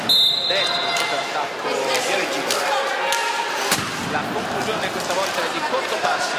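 Roller hockey play in an indoor rink: repeated sharp clacks of sticks striking the hard ball, and the ball hitting the floor and boards, over the murmur and calls of spectators in a large hall.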